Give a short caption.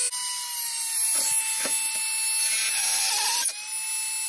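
Cordless die grinder with a carbide burr grinding through a rusty steel chainsaw muffler to open extra exhaust holes.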